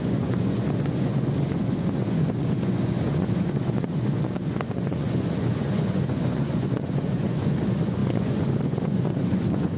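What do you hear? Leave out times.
Light aircraft's piston engine and propeller droning steadily, heard from inside the cabin with wind rushing past.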